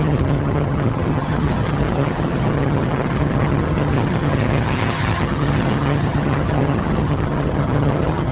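Steady wind rushing over the microphone of a camera mounted on the outside of a moving car, mixed with tyre and road noise.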